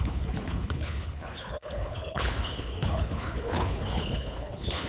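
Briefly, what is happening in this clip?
Badminton rallies in a large echoing sports hall: sharp cracks of rackets striking the shuttlecock and players' feet thudding on the wooden court, over indistinct voices.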